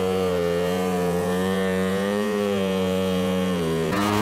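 Voskhod 3M motorcycle's two-stroke single-cylinder engine revving hard while the bike is stuck in mud, its note wavering slightly up and down. Near the end the note changes abruptly and gets louder.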